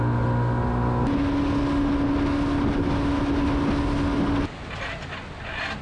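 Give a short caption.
A boat's 40 hp outboard motor runs at speed with water rushing along the hull, heard in a few clips cut together, its pitch stepping between them.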